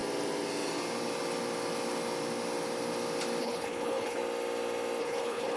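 Surface grinder running with a steady motor and wheel hum and coolant flowing over small steel keys being ground. About four seconds in the coolant stops while the machine keeps humming.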